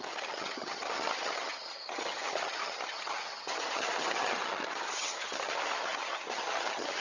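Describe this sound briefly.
New Year's Eve fireworks and firecrackers going off all around in a dense, unbroken barrage of cracks and bangs.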